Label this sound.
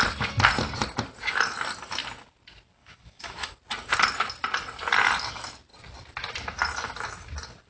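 cat toy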